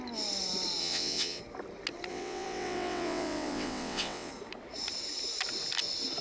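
Underwater sound of a scuba diver's regulator: two hissing inhalations, while a low droning tone glides downward twice, with scattered sharp clicks.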